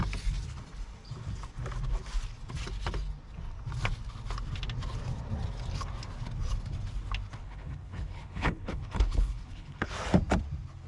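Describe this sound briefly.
Scattered knocks, clicks and scrapes of hands and tools working on a car battery and its clamp.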